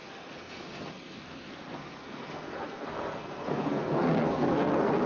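Heavy rain falling steadily, with a peal of thunder rumbling in about three and a half seconds in and growing loud toward the end, following a nearby lightning flash.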